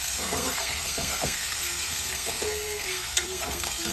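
Food sizzling in hot oil in a steel wok, with a metal ladle stirring and scraping against the pan. There is one sharp metallic clink a little over three seconds in.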